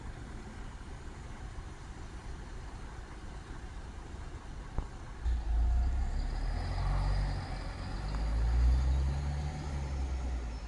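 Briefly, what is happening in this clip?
MAN Lion's City GÜ articulated bus idling with a steady low hum.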